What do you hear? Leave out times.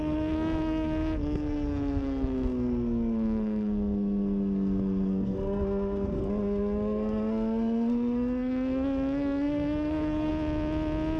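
2006 Honda CBR1000RR's inline-four engine running hard at track speed.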